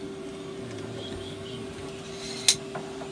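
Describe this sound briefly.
Scattered light metallic clicks and taps from handling a long-handled metal tool, over a steady low hum.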